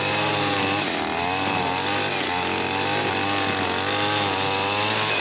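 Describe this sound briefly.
Leaf vacuum loader's engine running loudly with an uneven, wavering pitch.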